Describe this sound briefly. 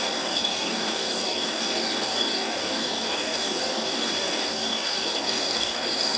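Raglan 5-inch lathe running under power during a screwcutting test, a steady mechanical whir with a high whine from its drive and gearing.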